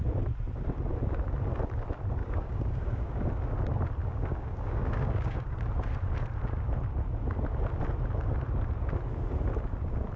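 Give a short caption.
Wind buffeting the microphone of a road bike racing at speed: a loud, steady low rumble with a rushing hiss above it.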